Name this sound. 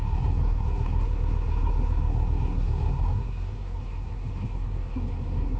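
backhoe engine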